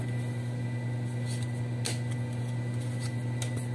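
Hands handling a cardboard shipping box and a small tag: a few faint taps and clicks, the sharpest about two seconds in, over a steady low hum.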